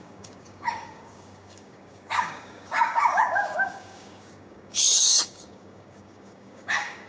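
A dog barking a few times in the distance, with a quick run of high yelping barks about three seconds in. About five seconds in there is a louder short hissing burst.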